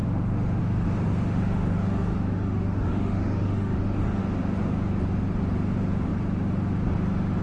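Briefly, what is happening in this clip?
Golf cart driving along a paved road at a constant speed, its motor giving a steady low hum over road and tyre noise.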